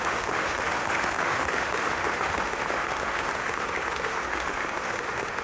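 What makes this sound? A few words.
audience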